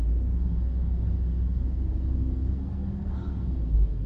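Low, steady rumble of a car's engine and road noise heard from inside the cabin while driving, with a faint hum, and a brief low thump near the end.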